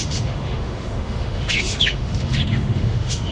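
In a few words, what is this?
budgerigar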